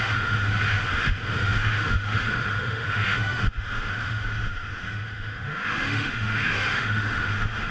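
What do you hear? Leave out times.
Racing snowmobile engine running hard, its pitch rising and falling again and again as the throttle is worked, with a few brief sudden drop-outs in the sound.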